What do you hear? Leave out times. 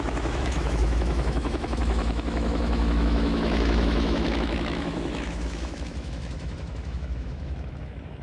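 Bell UH-1 "Huey" helicopters running at lift-off power, a steady heavy rotor throb with turbine noise.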